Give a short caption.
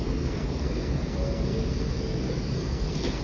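Kawasaki R211A subway train standing at the platform with a steady low rumble, while its doors close.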